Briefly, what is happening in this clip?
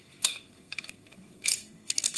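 Stainless steel plates and hinge pin of a freeline skate clicking and clinking against each other as they are handled and fitted together, in irregular clusters of sharp metallic clicks.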